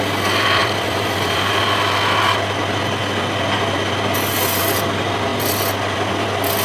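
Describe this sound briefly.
Wood lathe running with a steady low motor hum while a hand-held chisel cuts the spinning wooden spindle, the edge scraping and shaving the wood in irregular passes.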